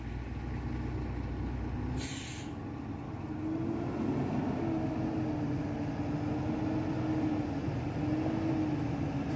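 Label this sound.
dump truck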